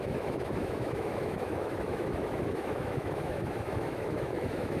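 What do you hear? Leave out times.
Ocean surf breaking and washing up a sandy beach, a steady rush without distinct single crashes, with wind buffeting the microphone.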